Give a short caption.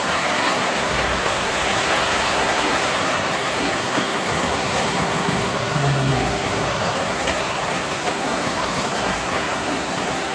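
Several large-scale toy trains running around a multi-track layout: a steady rolling rumble and hiss of metal wheels on metal track mixed with their motors.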